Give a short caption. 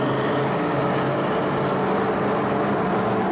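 Le Mans prototype race car engines running at a steady, unchanging pitch as the cars drive down the pit lane at the pit-lane speed limit.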